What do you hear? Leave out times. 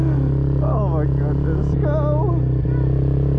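Small Can-Am youth ATV engine running at a steady speed while riding.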